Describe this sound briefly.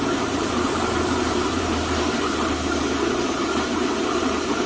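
Air compressor running steadily while a hose-fed spray gun hisses, spraying heat-resistant paint.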